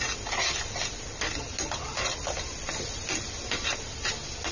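Steel spoon stirring thick mango puree and powdered sugar in a nonstick pan on the flame, with irregular scrapes and taps of the spoon against the pan over a faint steady sizzle.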